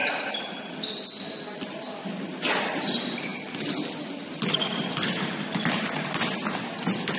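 Basketball game in a gym: sneakers squeaking briefly on the court, scattered thuds of the ball, and faint voices echoing in the hall.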